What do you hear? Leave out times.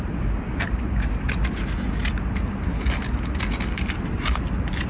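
Scattered small clicks and clinks of wooden kindling and shavings being handled and laid in a metal folding fire pit, over a steady low background rumble.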